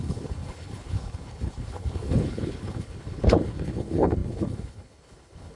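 Wind blowing on the microphone, an uneven low rumble that rises and falls in gusts, with two short louder noises about three and four seconds in.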